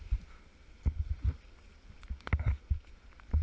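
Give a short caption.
Whitewater rapids rushing.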